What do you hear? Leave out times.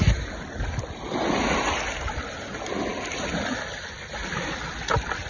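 Small waves lapping at a pebble shore, with water splashing as a keep net holding carp is worked and lifted out of the shallows.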